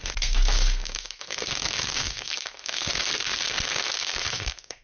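Plastic packaging crinkling and rustling as a parcel is opened and a bundle of small plastic retail packets is pulled out and handled. It stops about four and a half seconds in.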